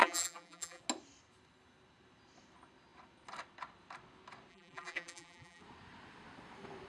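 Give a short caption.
Light metallic clicks and clinks of a socket and small wheel hardware being handled at a lawnmower's rear wheel hub.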